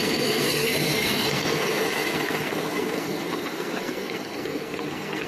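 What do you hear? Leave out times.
Model railway locomotive running on the layout's track, a whirring rumble of motor and wheels on the rails.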